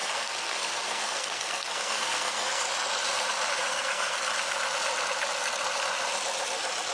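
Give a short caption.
Homemade ball mill running: a 24-volt DC motor belt-driving a 4 by 8 inch PVC jar on rollers at around 100 rpm, making a loud, steady mechanical noise.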